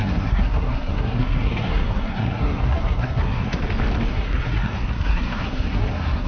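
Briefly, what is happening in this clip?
Wind buffeting an action camera's microphone on a moving mountain bike.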